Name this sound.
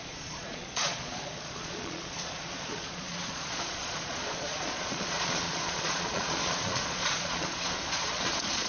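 water splashing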